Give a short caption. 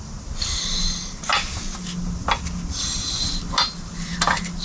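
BMW N55 crankshaft being turned slowly by hand in the block's main bearings: scattered light metallic clicks and soft rubbing, over a low steady hum. The crankshaft is being rotated for a runout check on main journal number 4.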